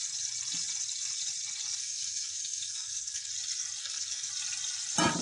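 Cooking oil sizzling steadily in a steel pot as it heats, with one sharp knock about five seconds in.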